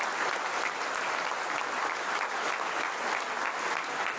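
Large audience applauding steadily, with one nearby pair of hands clapping out about three times a second above the crowd.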